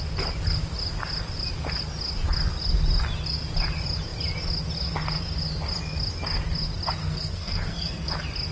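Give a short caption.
Crickets chirping in a steady, rapid, evenly pulsed high trill. Faint scattered clicks and rustles sound underneath, over a low rumble.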